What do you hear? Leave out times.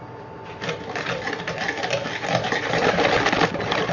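Wire balloon whisk beating egg yolks and sugar in a clear mixing bowl.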